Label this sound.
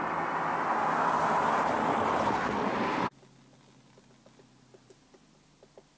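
vehicle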